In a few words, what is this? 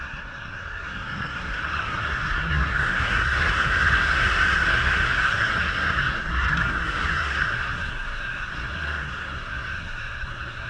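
wind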